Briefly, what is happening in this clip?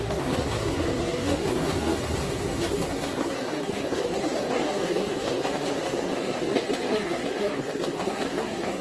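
Elevated city train passing close by: a loud, steady rumble of the wheels on the rails with rapid clicking over the rail joints.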